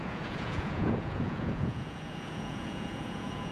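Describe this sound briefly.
Jet engine roar of a Boeing 787-9 climbing out after takeoff, fading slowly as it draws away.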